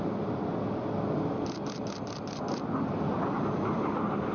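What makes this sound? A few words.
jet aircraft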